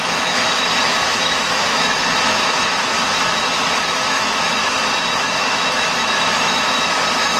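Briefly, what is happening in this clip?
Colchester metal lathe starting up.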